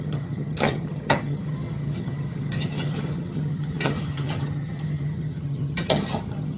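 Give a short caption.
A metal spoon stirring in a metal cooking pot, knocking and scraping against its sides with about a dozen sharp clinks at irregular intervals. A steady low hum runs underneath.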